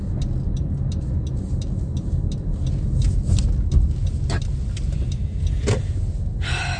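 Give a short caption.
Cabin noise of a car driving through city traffic: a steady low rumble from the engine and tyres, with light scattered clicks.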